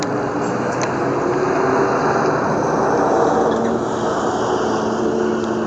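SUV engines running at speed on a highway, with a steady rush of tyre and wind noise; the engine note climbs a little, then settles lower about three and a half seconds in.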